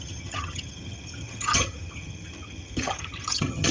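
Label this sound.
stirring liquid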